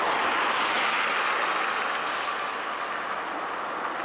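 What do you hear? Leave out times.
City traffic noise.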